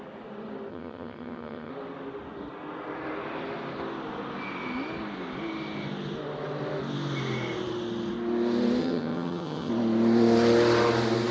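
Porsche 911 Carrera RS rally car's air-cooled flat-six approaching hard, its revs rising and dropping through gear changes, echoing off the rock faces. It grows louder to its loudest a couple of seconds before the end.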